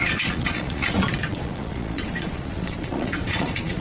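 Scattered light metallic clicks and taps as a steel screw is handled and set against a steel sink-mounting bracket on the wall, with one sharper click about one and a half seconds in.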